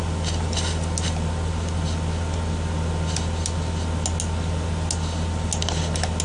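Scattered sharp clicks of a computer mouse and keys, irregularly spaced, over a steady low electrical hum. Everything cuts off abruptly near the end.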